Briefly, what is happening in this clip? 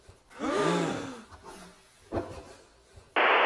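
Cardboard gift box being handled and opened, with a few light knocks and a rubbing sound.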